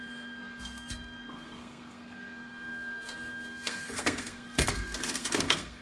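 Metal clattering and scraping as the rusty exhaust manifold is handled on a metal table, in quick rattles from about three and a half seconds in, loudest near the end. Under it runs a steady electrical hum, which comes from the welder.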